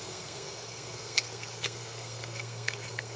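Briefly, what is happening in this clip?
Plastic drinking bottle and backpack being handled as the bottle is put away.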